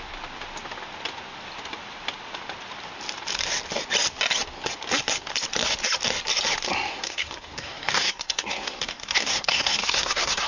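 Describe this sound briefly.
Thin bamboo strips crackling, clicking and scraping as they are threaded and pulled tight around the rim of a woven bamboo basket.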